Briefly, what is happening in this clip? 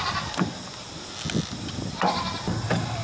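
Compressed-air blow gun blasting chaff and dust out of a hay baler's knotter.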